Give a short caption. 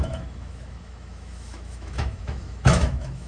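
Clunks and knocks from a bucket seat being pushed and worked into place on its mounts in a bare metal truck cab.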